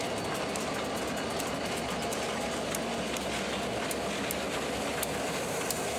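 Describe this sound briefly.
Several New York, Susquehanna & Western diesel locomotives passing close by, engines running and wheels clacking over the rail joints.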